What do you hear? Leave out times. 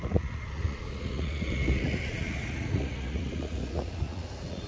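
Wind buffeting the microphone on a moving bicycle, with tyre rumble on asphalt.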